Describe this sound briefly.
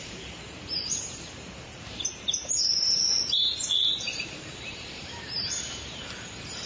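Rainforest ambience.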